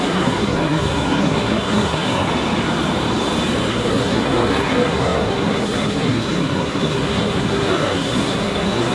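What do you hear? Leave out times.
Pitts S-1S aerobatic biplane's piston engine and propeller running steadily, a continuous drone as the plane flies aerobatic manoeuvres overhead.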